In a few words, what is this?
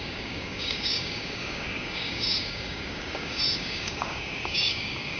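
insects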